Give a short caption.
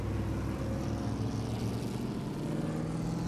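A procession of vintage race cars and road vehicles driving past one after another at low speed. Their engines run and rev, pitch rising and falling as each car pulls away and the next arrives.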